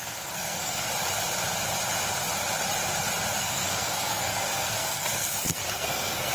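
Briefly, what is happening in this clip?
Water rushing over a small concrete canal weir.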